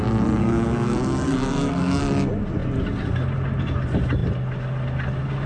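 Folkrace car's engine running under racing load, heard from inside the stripped cabin. The revs rise and fall, and the hiss drops away about two and a half seconds in before the engine settles to a steadier note.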